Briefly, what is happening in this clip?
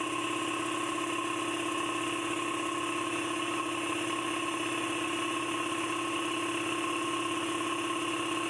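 Campbell Hausfeld 60-gallon twin-piston air compressor with a 3.2 hp single-phase electric motor, running steadily as it pumps an empty tank up through low pressure.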